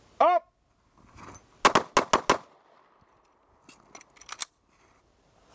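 9mm pistols firing a rapid string of about five shots in under a second, then a few quieter shots about two seconds later. About half a second in, a short, loud shouted cue comes before the shots.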